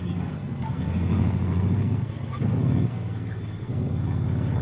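Light tank engine running steadily. About two seconds in the note breaks and swells briefly, then drops quieter for under a second before picking up again as the driver changes gear.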